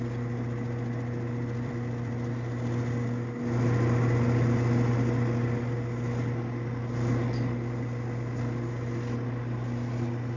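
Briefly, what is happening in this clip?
General wood lathe running, with a hand-held pad rubbing against the spinning turned wooden vase during finishing.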